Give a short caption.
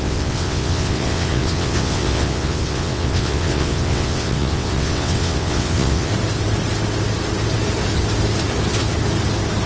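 A steady low hum under an even hiss, unchanging throughout, with a few faint clicks.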